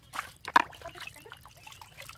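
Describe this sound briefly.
Raw tripe and intestines being handled in a basin of water: irregular sloshing, splashing and dripping.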